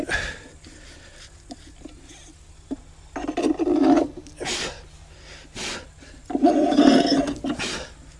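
Hand-tool work on a vehicle's front axle steering knuckle: a series of short scraping and rubbing noises, metal working against metal, the two loudest about three and a half and six and a half seconds in.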